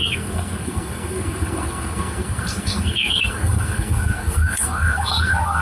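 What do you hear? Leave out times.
Small birds chirping on and off.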